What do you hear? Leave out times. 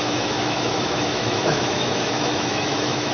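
Top-loading washing machine running, its tub turning the wet laundry: a steady motor hum with water noise.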